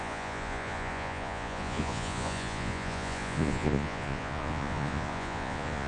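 Steady city road traffic noise from passing cars, a continuous rumble and tyre hiss with a brief swell about three and a half seconds in.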